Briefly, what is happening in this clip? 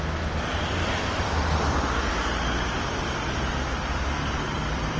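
City street traffic: cars passing on the road, their engine and tyre noise swelling and fading several times over a steady hum.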